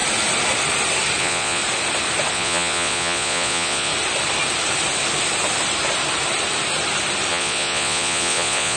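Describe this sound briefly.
Heavy rain falling in a steady, even hiss during a thunderstorm.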